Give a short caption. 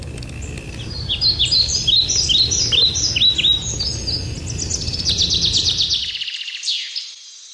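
Songbirds singing.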